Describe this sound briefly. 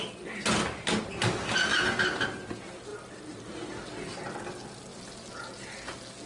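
An oven door being opened and a heavy pot lifted off the metal oven rack.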